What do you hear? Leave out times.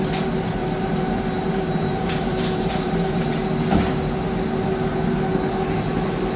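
Steady hiss and electrical hum of room noise in a small room.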